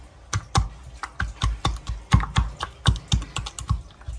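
Wooden pestle pounding strawberries in a bamboo mortar: a quick, irregular run of sharp wooden clacks, several a second, starting a little under half a second in.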